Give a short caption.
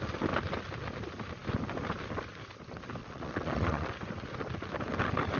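Strong wind buffeting the microphone in gusts, over choppy sea washing around a small wooden fishing boat.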